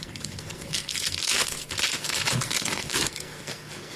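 A Pokémon Battle Styles foil booster pack being torn open. Its wrapper crinkles and crackles for about two seconds, starting about a second in.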